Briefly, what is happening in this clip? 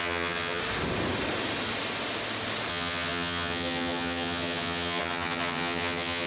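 Prima Power Optimo five-axis laser cutter cutting a pressed sheet-metal panel: a steady loud hiss with a faint steady hum underneath.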